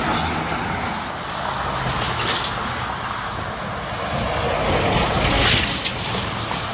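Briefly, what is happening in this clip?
Highway traffic, with semi-trucks and cars passing one after another at speed.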